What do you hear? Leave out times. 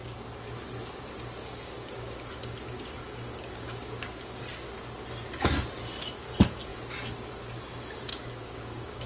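Small clicks and taps of a screwdriver and hands working on a cassette deck's metal tape-transport chassis.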